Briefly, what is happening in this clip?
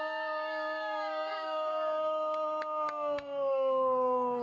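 A man's long, unbroken goal cry in Portuguese football commentary, a single held "gooool" that slowly sinks in pitch as his breath runs out, celebrating a goal just scored.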